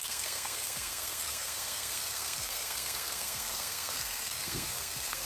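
Ackee and red herring with onions and peppers sizzling in oil in a frying pan: a steady hiss with a few faint pops.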